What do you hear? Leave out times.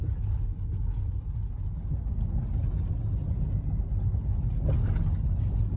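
A car driving, heard from inside the cabin: a loud, steady low rumble of engine and road noise.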